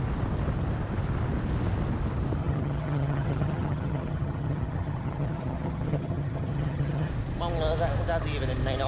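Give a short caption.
Steady low rumble of a vehicle travelling on a wet road, mixed with wind on the microphone.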